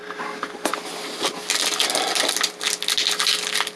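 Plastic cereal-bar wrapper crinkling as it is handled and opened, a run of small irregular crackles starting about a second in.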